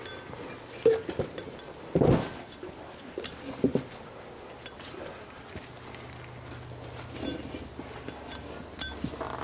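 Clunks and clinks of a BMW N20 aluminium engine block being set down and shifted on a workbench, with the loudest thump about two seconds in and a few lighter knocks after. A faint low hum runs under the second half.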